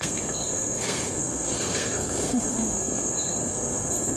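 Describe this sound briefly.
Steady high-pitched chorus of insects, with a few brief faint chirps and a couple of short clicks.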